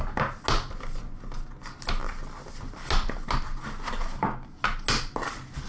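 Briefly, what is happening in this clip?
A sealed hockey card box is torn open by hand: a run of rips and crinkles from its wrapper and cardboard packaging.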